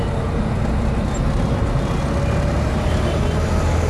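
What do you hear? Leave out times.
City street traffic: vehicle engines running in a steady low rumble, growing louder as a vehicle passes close.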